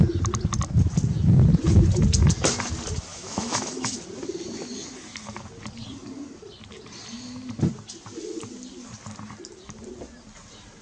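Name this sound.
pigeon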